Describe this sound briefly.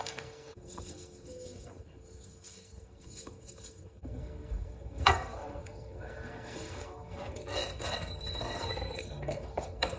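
Shoe brush rubbing polish onto leather shoes.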